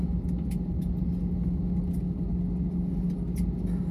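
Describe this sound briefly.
Airliner cabin noise during the landing rollout: a steady rumble of the engines and the wheels on the runway, with a constant low engine hum.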